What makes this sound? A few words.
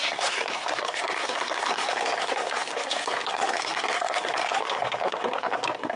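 whisk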